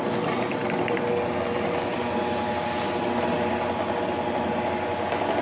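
Electric dough sheeter running steadily, its motor humming with a few constant tones, while a folded sheet of whole-wheat dough is fed between its rollers to laminate it.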